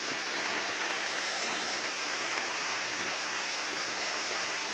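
A steady, even rushing noise, strongest in the upper range, with nothing else standing out.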